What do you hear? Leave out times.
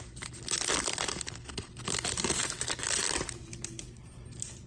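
Foil wrapper of a Panini Prizm football card pack being torn open and crinkled.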